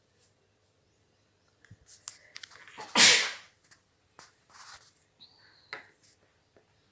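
A single loud, short burst of breathy noise about three seconds in, with scattered faint clicks before and after it.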